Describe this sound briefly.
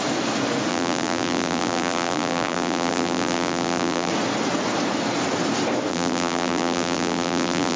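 Water spraying steadily from a grooming-tub hose sprayer onto a wet dog and the stainless steel tub.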